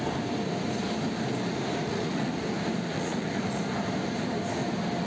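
Indian Railways passenger train rolling past close alongside the platform: a loud, steady rumble of wheels and coaches.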